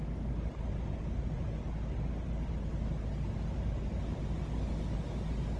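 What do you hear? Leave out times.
Strong wind buffeting the microphone: a steady low rumble.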